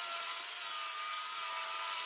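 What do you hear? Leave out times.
Electric angle grinder cutting a rusty steel bar.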